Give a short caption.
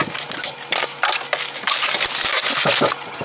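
Hand unpacking of a new inkjet printer: plastic wrap and packing material rustling and crinkling, with many sharp clicks and rattles of plastic parts.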